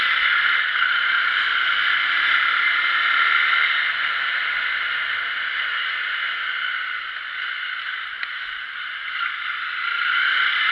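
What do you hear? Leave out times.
Steady rushing wind and road noise on a camera mounted on a moving motorcycle, with the engine only faintly heard underneath.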